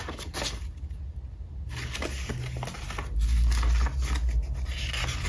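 Old paper greeting cards being opened and handled: faint rustling and light taps of card stock, with a soft handling bump about three seconds in.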